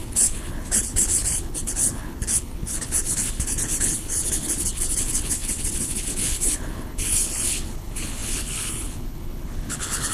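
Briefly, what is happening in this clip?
Sharpie marker tip scratching across paper in quick hatching strokes, each stroke a short dry hiss.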